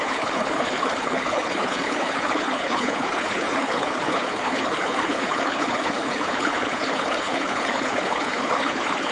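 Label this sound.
stream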